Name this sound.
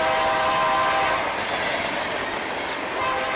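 freight train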